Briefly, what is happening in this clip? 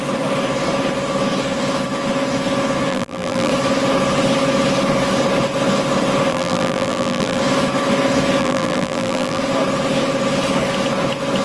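Factory machinery running with a steady hum.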